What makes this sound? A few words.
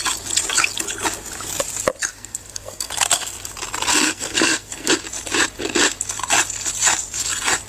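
frost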